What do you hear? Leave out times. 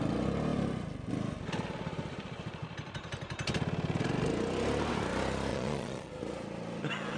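Small gas engine of a converted Power Wheels ride-on car running and revving as the car drives off.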